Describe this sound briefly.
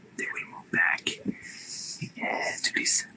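A man whispering in short phrases.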